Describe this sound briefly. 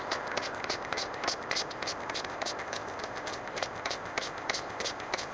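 Small hand spray bottle misting water onto watercolour paper: a rapid run of short spritzes and trigger clicks, over a steady background hiss.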